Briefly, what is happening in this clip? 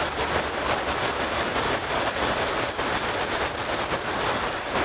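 Shallow stream water rushing steadily over rocks and around a wader's legs, with a steady high-pitched buzz of insects above it.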